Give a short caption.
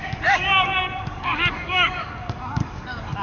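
Footballs being kicked on a grass pitch.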